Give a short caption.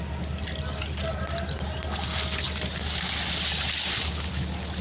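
Shallow muddy water sloshing and splashing as hands grope through it for fish.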